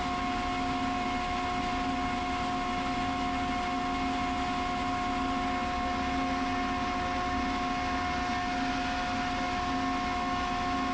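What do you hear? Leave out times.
Ingersoll Rand SSR-EPE50 50 hp rotary screw air compressor running, a loud, even hum with a steady whine over it.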